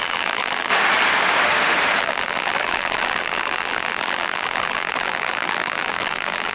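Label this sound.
applause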